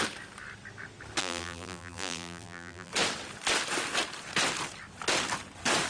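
Bags of pond pebbles being set down one after another on a concrete patio: a series of about nine short thuds, roughly one every half-second to second.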